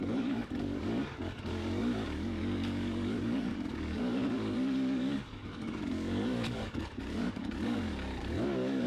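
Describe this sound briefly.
Enduro dirt bike engine running hard, its pitch rising and falling again and again as the throttle is opened and closed through the trail.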